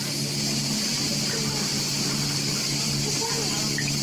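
Steady high-pitched chorus of cicadas, with faint distant voices underneath.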